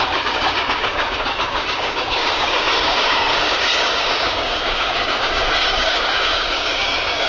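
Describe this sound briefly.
Steam locomotive hauling a train of coaches past, working steadily with its exhaust beats and the running of the coaches on the rails, continuous throughout.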